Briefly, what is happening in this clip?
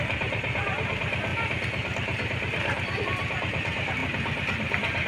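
An engine running steadily at idle, with an even low pulse, amid faint background voices.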